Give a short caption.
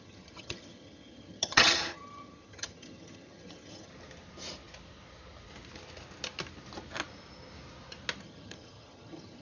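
Scattered sharp clicks and taps of a Lenovo Y460 laptop being taken apart by hand: a screwdriver working the screws and the plastic case and bezel being prised apart.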